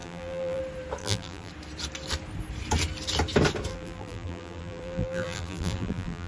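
Fish being cut against an upright curved blade on a wooden board, with sharp cuts and knocks in short clusters, over a steady low rumble of engines.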